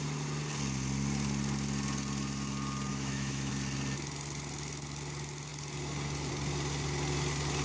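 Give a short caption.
Red Roo SP5014 ETRX 33 hp tracked stump grinder running hard, its cutter wheel grinding into a liquidambar stump.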